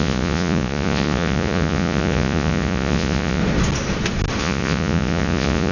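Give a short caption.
Interior ride noise of a Mercedes-Benz O500LE bus under way: its 7.7-litre OM936LA six-cylinder diesel and ZF EcoLife automatic drivetrain give a low hum that swells in several stretches, over steady road noise with a few short rattles.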